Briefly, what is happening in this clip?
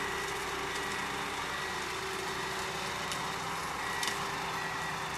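Ponsse Buffalo Alpine forwarder's diesel engine running steadily under load as the machine, loaded with logs and fitted with bogie tracks, drives along a steep slope. A few sharp clicks come along the way.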